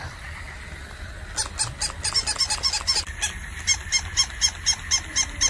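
Battery-operated plush toy puppies yapping: rapid, even, short yips about five a second, starting about one and a half seconds in.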